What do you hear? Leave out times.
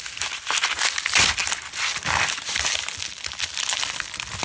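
Crinkling and tearing of a mailing package's wrapping as it is handled and pulled at by hand, irregular crackles throughout.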